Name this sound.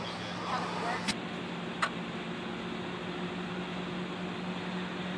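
hum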